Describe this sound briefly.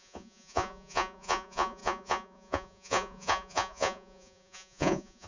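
Dead blow hammer striking a Harley-Davidson Dyna's inner primary case.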